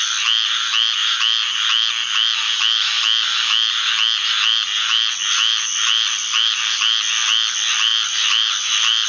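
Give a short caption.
A large chorus of squirrel treefrogs (Hyla squirella), many males calling at once in dense, overlapping, rapidly repeated calls, stirred into calling by summer thunderstorms.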